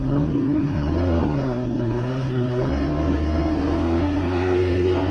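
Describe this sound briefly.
Small ATV engine revving up and down under throttle.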